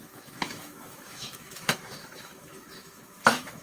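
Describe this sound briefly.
A metal ladle clinking against a pan of lomi noodles as it is stirred: five sharp clicks spaced out.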